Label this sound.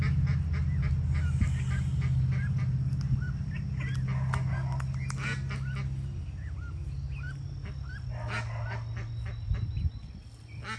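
poultry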